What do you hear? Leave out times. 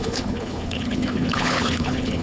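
Shallow muddy water trickling and splashing in short bursts as someone wades and scoops through it with a hand net and bare hands, over a steady low hum.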